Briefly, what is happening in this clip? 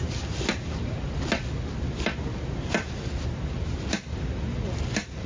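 A large kitchen knife trimming the sides of a peeled pineapple, each downward slice ending in a sharp knock of the blade on the plastic tray.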